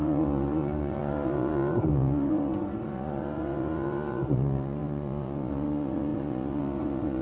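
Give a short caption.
BMW M3 (G80) twin-turbo straight-six engine, heard from inside the cabin, pulling hard under full throttle with its pitch climbing through the gears.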